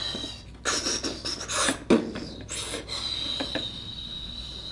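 Hard plastic rubbing and scraping in several short bursts, with a few sharp clicks about three and a half seconds in, as a toy TIE fighter popcorn bucket and its wing panel are handled.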